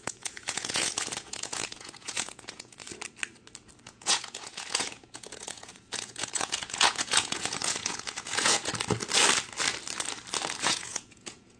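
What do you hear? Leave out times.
The foil wrapper of a Topps baseball card pack being torn open and crinkled by hand.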